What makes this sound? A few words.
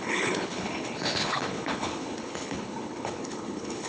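hands in fur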